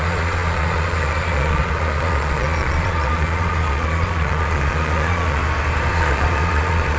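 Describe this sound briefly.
Diesel engine of a Fiat-Hitachi 200.3 hydraulic excavator running steadily while it digs and swings: a deep, even drone.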